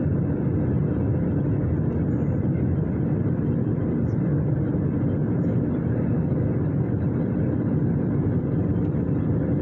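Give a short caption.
Steady cabin noise inside an Airbus A320 airliner in flight: a low, even rush from the engines and airflow, with a faint steady hum.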